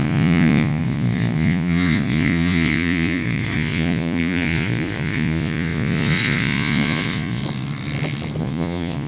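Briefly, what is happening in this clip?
Several sport quad bikes (ATVs) racing, their engines revving and accelerating with the pitch rising and falling as the riders work the throttle.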